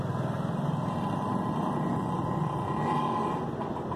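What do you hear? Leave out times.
A small engine or motor running steadily, with a faint steady whine over it.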